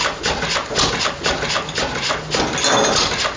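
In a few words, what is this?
stationary engine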